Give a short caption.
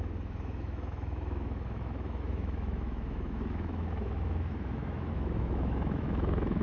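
Rotor noise of a formation of MV-22 Osprey tiltrotors and white-topped Marine One helicopters lifting off and climbing.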